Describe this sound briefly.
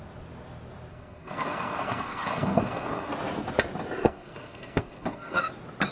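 Bakery kitchen work sounds: scattered knocks and clicks of a metal baking tray and a stainless oven over a steady machine hum.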